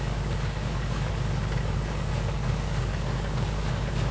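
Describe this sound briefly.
Kubota L2501 compact tractor's three-cylinder diesel engine running steadily under load, driving a PTO-powered rear snowblower as it throws snow. It grows steadily louder as the tractor comes closer.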